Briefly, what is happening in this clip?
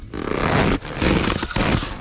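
Cardboard boxes scraping and shifting against one another while plastic stretch wrap crinkles, as a box is dragged out of a packed cardboard pallet bin.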